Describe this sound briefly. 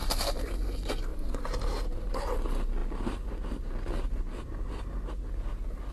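Close-miked biting and chewing of a soft chunk of freezer-frost ice: repeated crunches and crackles in the mouth, with a steady low hum underneath.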